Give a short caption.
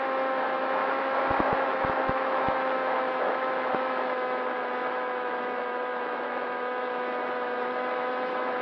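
Electric motor and propeller of a Popwing flying wing, heard on the aircraft itself: a steady whine at near-constant throttle over a rush of air.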